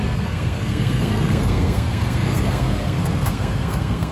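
Steady low rumble of background street traffic, with a few faint sharp clicks near the end.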